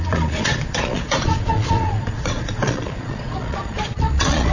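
Dry lasagna sheets clicking and tapping against the rim and sides of a metal pot as they are dropped in one by one, a few sharp clicks spread over several seconds.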